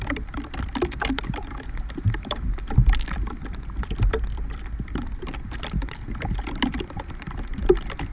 Utena, Lithuania, snowflakes on dried reed
first snowflakes falling on a single dried reed. contact microphones
24 November 2018